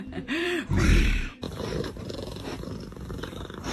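A Siamese cat yowling, a drawn-out call that ends in a loud, harsh burst about a second in: the calling of a female in heat. Then a Siamese cat purring, a steady low rumble.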